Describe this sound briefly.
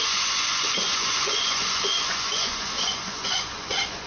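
Handling knocks and light clatter of small metal parts on a bench.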